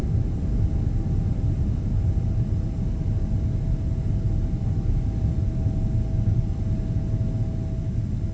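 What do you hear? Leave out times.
Cabin noise of a Boeing 777-300 at takeoff thrust as it lifts off and climbs: a loud, steady low rumble from the jet engines and airflow.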